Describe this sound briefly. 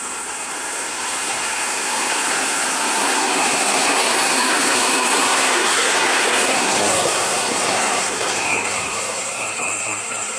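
Ashok Leyland diesel bus driving off close by.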